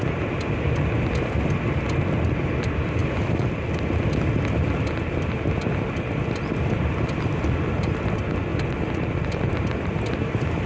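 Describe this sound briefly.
Steady low rumble of a car's engine and tyres on the road, heard from inside the cabin while driving.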